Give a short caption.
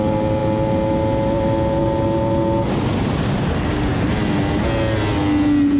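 Yamaha R1 factory superbike's crossplane inline-four engine at racing revs, with wind rushing past the onboard camera.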